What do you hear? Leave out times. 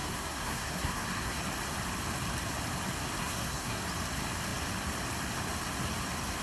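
Small waterfall: a shallow stream spilling over a low rock ledge into a pool, a steady rush of running water.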